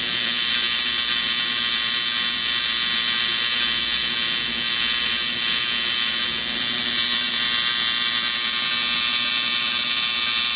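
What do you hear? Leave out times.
Electric arc welder buzzing steadily as a bead is run along a crack in a cast aluminum Kohler Courage engine crankcase.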